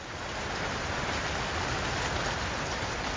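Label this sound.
noise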